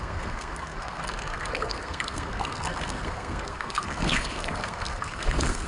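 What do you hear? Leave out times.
Shallow creek water running and rippling over a rocky bed, with a few brief ticks and a low rumble underneath.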